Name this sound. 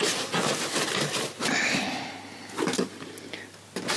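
paper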